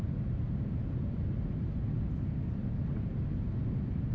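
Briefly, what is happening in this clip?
Boeing 787 cabin noise in the climb after takeoff: an even, low rumble of engine and airflow heard from inside the cabin, with a faint steady hum above it.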